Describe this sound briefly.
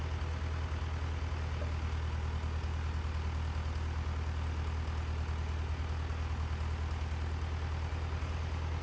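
Four-cylinder diesel engine of a 1975 John Deere 450B crawler dozer running steadily just after starting.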